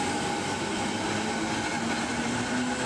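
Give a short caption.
Two coupled Vagónka Studénka class 460 electric multiple units running past at close range: a steady rolling rumble of wheels on rail, with traction-motor whine that rises in pitch as the train gathers speed.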